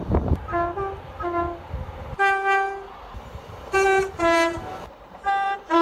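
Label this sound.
train horn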